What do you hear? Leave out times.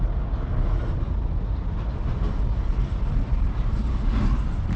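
Wind buffeting the microphone: a steady, gusting low rumble.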